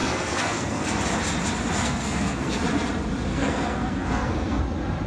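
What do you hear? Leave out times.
Jet airliner engines at takeoff thrust as planes climb out after departure.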